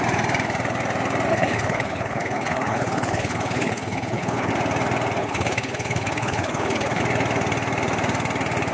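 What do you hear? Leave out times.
Small engine of a rice threshing machine running steadily.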